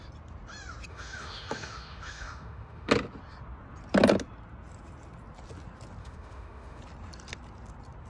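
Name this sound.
crow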